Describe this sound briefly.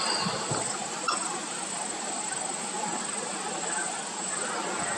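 Steady, faint, high-pitched insect chirring, typical of crickets.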